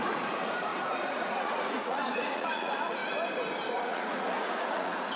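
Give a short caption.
Echoing sports-hall ambience during a futsal game: a steady wash of players' and spectators' voices, with a few sharp knocks of the ball being kicked on the court.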